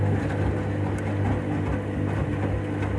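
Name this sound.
washing machine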